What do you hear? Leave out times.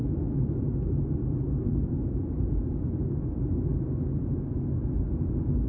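Steady low rumble of car road and engine noise, heard from inside the cabin.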